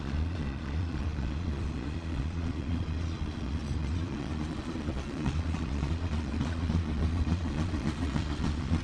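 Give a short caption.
Freight cars of a manifest train rolling past: a steady rumble of steel wheels on rail with clickety-clack over the rail joints.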